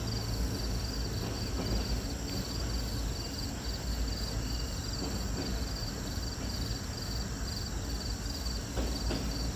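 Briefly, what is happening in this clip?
Empty intermodal well cars at the tail of a freight train rolling away into a tunnel, fading into a low, steady rumble. A high-pitched insect chirp repeats evenly over it.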